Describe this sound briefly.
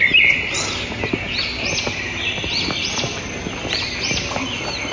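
Several small birds chirping and singing, with quick rising and falling chirps in repeated clusters. A thin steady high-pitched tone runs under them.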